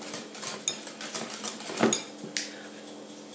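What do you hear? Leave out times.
Wire whisk beating a runny mix of eggs, sugar and cream in a glass bowl: the wires click rapidly against the glass.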